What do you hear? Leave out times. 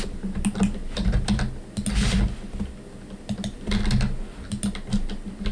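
Computer keyboard keys pressed in irregular clusters as modelling shortcuts are typed, the clicks coming in uneven bursts with short pauses between.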